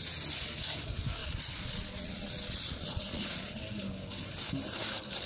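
Aluminium foil crinkling and rustling as a sheet is unrolled from the roll and smoothed flat by hand.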